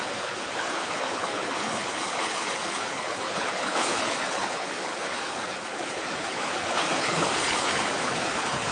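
Waves washing in as a steady hiss of surf that swells briefly about three and a half seconds in. Gusts of wind buffet the microphone near the end.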